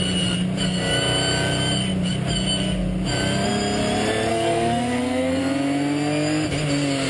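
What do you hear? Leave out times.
Ginetta G50 race car's Ford V6 heard from on board.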